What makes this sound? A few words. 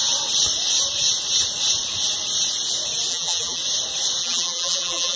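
outdoor ambience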